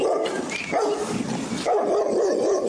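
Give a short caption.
A dog barking over and over, about six barks.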